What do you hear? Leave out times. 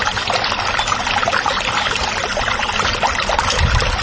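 A thin stream of water pours steadily from a miniature hand-pump spout into a plastic bowl, splashing and trickling. A small battery-powered pump feeds the stream.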